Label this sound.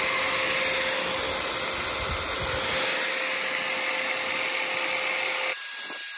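angle grinder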